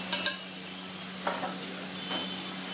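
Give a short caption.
A metal spatula clinks and scrapes against a wide, shallow metal pan as squid is stir-fried, a handful of sharp clanks over a steady low hum.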